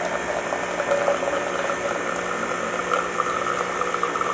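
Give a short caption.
Krups Espresseria XP9000 automatic espresso machine brewing a long coffee: its pump hums steadily while coffee streams and gurgles into a glass mug.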